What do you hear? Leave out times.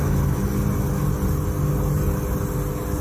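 Steady low rumble and electrical hum from an electric muffle furnace running near 500 °C, with a few constant tones above the rumble.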